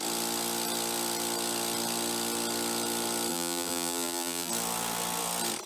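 DeWalt air compressor's electric motor and single-cylinder pump starting instantly and running steadily for about six seconds, then switched off near the end. It runs on a substitute start capacitor wired in place of the failed 60 µF one, showing the dead capacitor was the fault.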